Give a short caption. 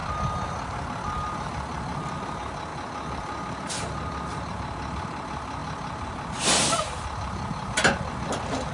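Heavy diesel truck engine idling.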